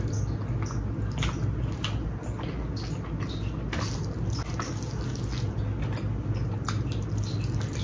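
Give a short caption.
Close-miked messy eating of rice and curry: wet squelching, sticky lip smacks and chewing, with many scattered short clicks over a steady low hum.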